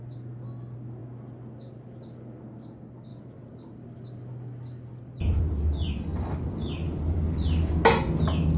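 A small bird chirping over and over: short high chirps that drop in pitch, about two a second. A little over halfway through, a louder low rumble comes up underneath, and a single sharp click sounds near the end.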